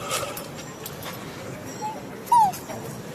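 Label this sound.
macaque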